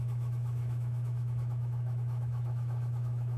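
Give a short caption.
Steady low electrical hum on one unchanging pitch.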